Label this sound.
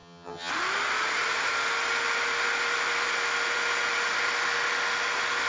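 electric drill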